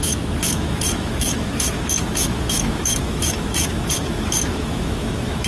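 Hand ratchet wrench clicking in even strokes, about three clicks a second, pausing for a second or so past the middle before it clicks again.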